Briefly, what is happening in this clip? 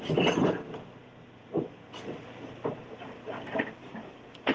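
Komatsu hydraulic excavator working a pile of large riprap stones: rocks clattering and knocking against each other and the bucket in irregular bursts, over the steady hum of the machine's engine.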